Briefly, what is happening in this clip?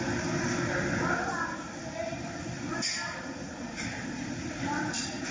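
Indistinct voices of people around the exhibit over a steady low rumble, with a few short sharp clicks.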